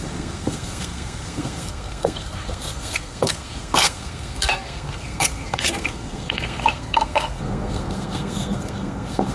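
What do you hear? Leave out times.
A kitchen knife chopping raw chicken breast into cubes on a wooden chopping block: single sharp knocks at irregular intervals.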